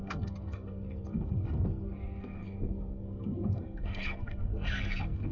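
Sea water lapping and splashing against a boat's hull, with the loudest splashes about three and a half and four and a half seconds in, over a steady low hum. A short high squeak comes about one and a half seconds in.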